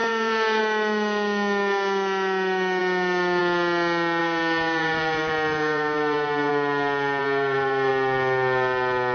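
A Federal Signal Eclipse 8 outdoor fire siren sounding loudly during its test, its tone sliding slowly and steadily downward in pitch.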